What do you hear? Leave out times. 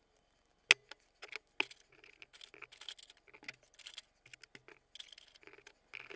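Metal parts handled and screws driven into a small steel jaw assembly with a hand driver: scattered clicks and light scrapes.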